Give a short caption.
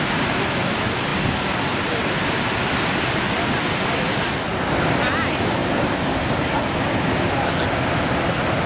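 Horseshoe Falls at Niagara: a steady, loud roar of heavy falling water.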